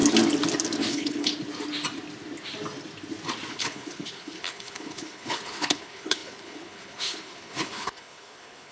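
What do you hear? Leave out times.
Tap water running into a stainless steel sink and splashing over produce held under the stream.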